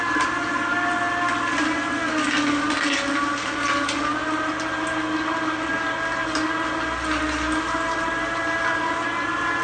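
Vertical slow juicer running through carrots: a steady motor hum made of several held tones, which sag briefly in pitch about two and a half seconds in, with a few faint clicks.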